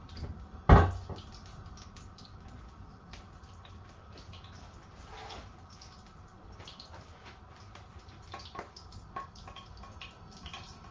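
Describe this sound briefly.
Pork steaks frying in hot oil in a pan.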